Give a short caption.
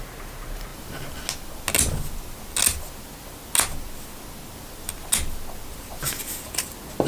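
Small metal lighter parts being handled and fitted together by hand, giving scattered light clicks and taps.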